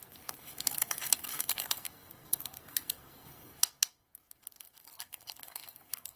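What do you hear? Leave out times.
Metal spoon stirring a gritty paste of ground almond, oats, sugar, yogurt and honey in a glass bowl, scraping and clinking against the glass.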